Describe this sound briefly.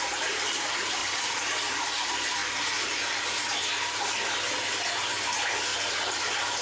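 Steady rush and splash of moving aquarium water in a fish tank.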